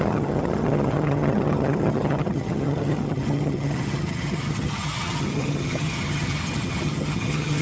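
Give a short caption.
A motorcycle under way: steady engine and road noise with wind rushing over the microphone.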